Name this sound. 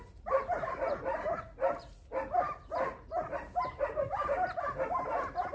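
dog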